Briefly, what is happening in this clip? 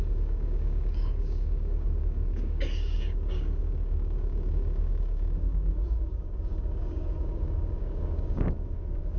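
Boat engine running at low speed, a steady low rumble, with water washing along the hull.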